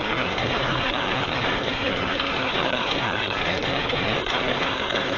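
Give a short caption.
Super Sportster RC model plane's motor and propeller, heard loud and close from a camera on board the plane with wind rush over it. The pitch dips.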